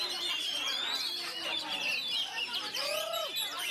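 Several caged oriental magpie-robins singing at once: a dense, continuous tangle of quick whistles, trills and chatter.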